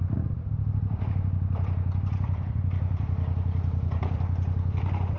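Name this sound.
motorcycle engine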